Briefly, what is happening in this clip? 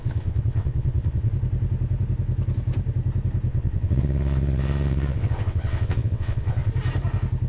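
Polaris RZR side-by-side's engine running, its revs rising and falling again and again as the machine is driven over rocks, with occasional clunks from the machine over the rocks.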